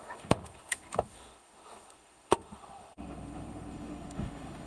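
A few sharp knocks and clunks in the first three seconds. From about three seconds in, the Ford F-150 pickup's engine runs steadily while the truck sits stuck in the sand.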